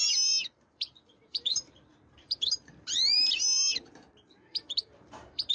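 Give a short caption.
European goldfinch singing: phrases of liquid, twittering notes broken by short pauses.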